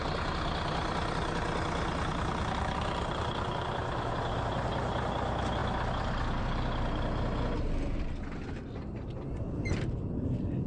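Freshly overhauled Cummins N14 inline-six diesel running, with a loud steady hiss over it. The hiss cuts off suddenly about seven seconds in, leaving a low rumble and a few sharp clicks.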